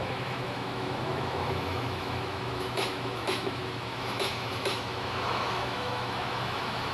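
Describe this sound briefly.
Sharp knocks and clicks at a scooter's handlebar as new grips are fitted and the throttle grip is worked.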